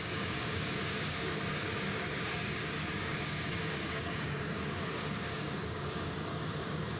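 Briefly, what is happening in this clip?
Industrial burner firing, its large open flame giving a loud, steady roar.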